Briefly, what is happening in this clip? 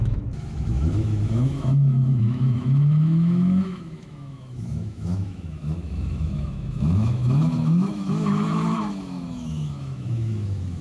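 Honda B-series four-cylinder engines revving hard in a street race.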